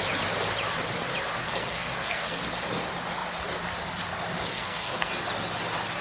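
Shallow river running over gravel and stones: a steady rush of water.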